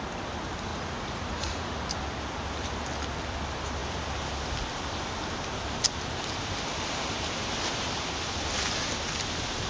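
Steady hiss of background noise with a few faint clicks and one sharper click about six seconds in.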